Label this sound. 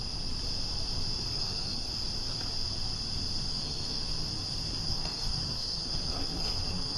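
insects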